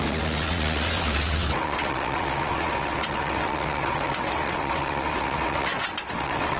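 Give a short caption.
Heavy diesel engine of a loaded logging truck working along a gravel track, a steady drone.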